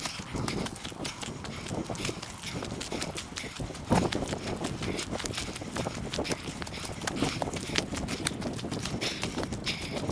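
Footsteps on a dry, leaf-littered dirt forest trail, sped up fourfold into a rapid, uneven patter of steps and rustles, with one louder knock about four seconds in.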